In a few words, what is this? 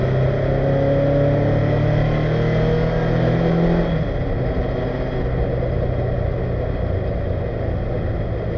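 car engine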